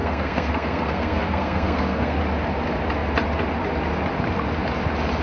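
Tint brush stirring hair dye in a plastic bowl, with a few faint clicks of the brush against the bowl, over a steady low rumbling background noise.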